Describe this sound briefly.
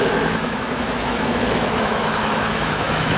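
Firefighting aircraft engines droning, a steady low hum over a rushing noise.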